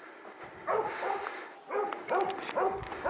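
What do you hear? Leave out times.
Hunting dog barking in short uneven bursts, about a dozen barks. The dog is baying a wild boar that it has found and is holding at bay.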